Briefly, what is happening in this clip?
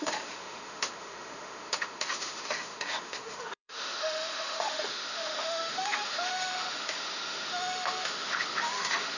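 Metal spatula stirring and scraping chicken wings in a simmering sauce in a nonstick frying pan, with many clicks and knocks of the utensil against the pan over a steady sizzle.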